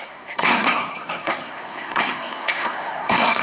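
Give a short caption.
Basketball being dribbled on an asphalt driveway and dunked on an outdoor hoop.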